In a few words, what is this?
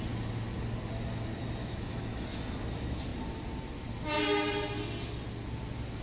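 train horn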